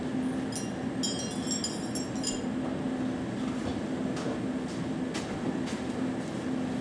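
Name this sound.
glass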